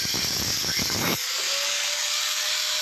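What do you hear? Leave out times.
Electric angle grinder with a thin cutting disc spinning up and cutting through a metal pipe in two passes.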